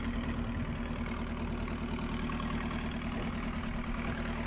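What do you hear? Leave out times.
Fishing boat's engine running.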